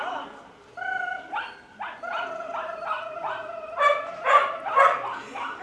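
A dog barking in a rapid string of short, high-pitched barks, about two or three a second, getting louder from about four seconds in.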